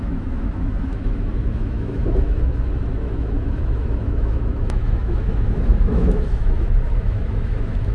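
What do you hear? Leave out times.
Steady low rumble of the Sunrise Express, a 285-series electric sleeper train, running, heard inside the carriage.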